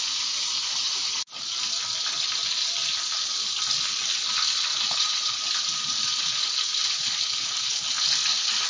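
Hot oil sizzling steadily in a wok as whole ikan lema fish fry, cutting out briefly about one and a half seconds in.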